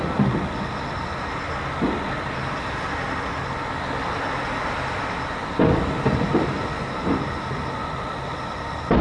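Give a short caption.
Distant aerial firework shells bursting.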